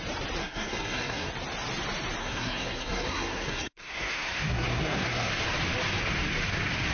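Hurricane wind and heavy rain making a steady rushing noise. About three and a half seconds in it breaks off for an instant, then returns louder and fuller, with a deeper low rumble under the rush of wind-driven rain.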